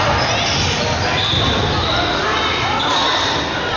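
A basketball being dribbled on a hardwood gym floor, with repeated thuds over an echoing din of players' and spectators' voices. A couple of held high squeaks come through, about one and a half seconds in and again near the end.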